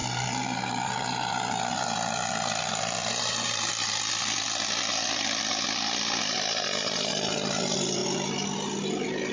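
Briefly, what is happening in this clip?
Diesel engine of a Mahindra 475 DI tractor pulling a trailer loaded with soil.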